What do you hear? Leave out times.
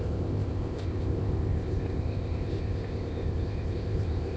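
Steady low machinery hum with a few light clicks and taps over it.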